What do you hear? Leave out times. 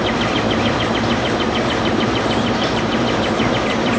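A steady mechanical drone with a low hum runs throughout. Small birds chirp faintly over it.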